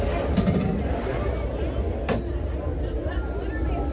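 Indistinct voices in the background over a steady low rumble, with one sharp click a little past halfway.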